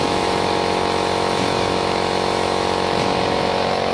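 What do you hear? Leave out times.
Air compressor running steadily to feed a gravity-feed paint spray gun, with the even hiss of the gun spraying paint onto a steel railing.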